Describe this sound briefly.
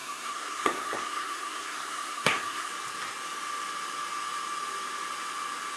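Steady high electrical whine with a faint hiss from the powered laser engraver setup.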